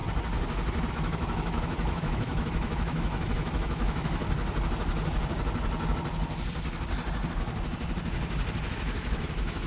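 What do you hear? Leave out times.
Dense, layered industrial machine noise with a heavy low rumble, like automated factory machinery running.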